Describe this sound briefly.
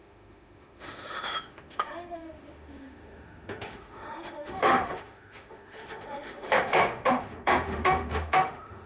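Refractory firebricks being pushed into place inside a steel wood-fired oven's firebox, clanking against the steel with short ringing knocks and a brief scrape.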